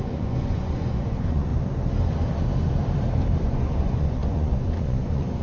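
A car driving along a street, heard from inside the cabin: a steady, low engine and road rumble.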